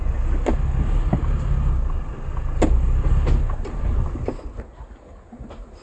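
Ford Bronco crawling in low-range four-wheel drive over a rocky trail: a low rumble with a handful of sharp knocks and clunks from tyres and suspension on rocks. The rumble dies away about four and a half seconds in as the truck comes to a stop.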